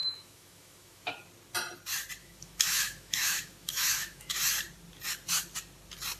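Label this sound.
vegetable peeler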